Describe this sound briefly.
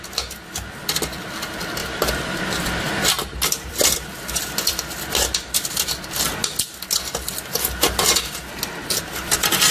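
A thin metal tool scraping and picking at rust and crusted dirt inside a corroded steel M35 helmet shell: a quick, irregular run of scratches and small metallic clicks.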